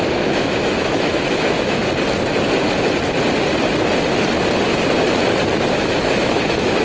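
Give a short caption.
Steady rush of wind and road noise on a bike-mounted camera's microphone as a road bike rides along at speed.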